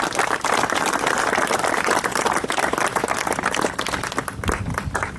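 A small group of people applauding, the clapping thinning out to a few separate claps near the end.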